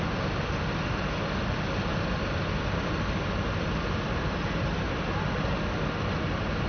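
Mobile crane's diesel engine running steadily as it hoists a cut pine top on its telescopic boom.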